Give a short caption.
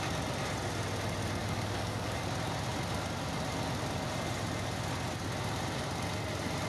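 Heavy diesel earthmoving machinery running steadily under work.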